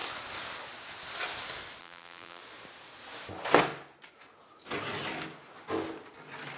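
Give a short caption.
Plastic masking sheet and painter's tape being handled, crinkling and tearing, with a few short sharp strokes.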